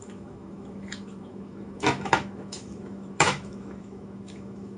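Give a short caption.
Eating at a plate: a scattering of sharp clicks and taps from a fork against the plate and from seafood being handled and peeled, with soft chewing between them.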